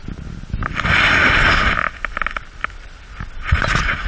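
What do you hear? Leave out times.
Handling noise from a body-worn camera.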